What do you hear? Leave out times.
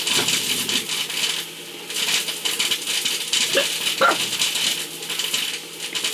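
Corn kernels frying in oil in a steel wok, hissing and sizzling.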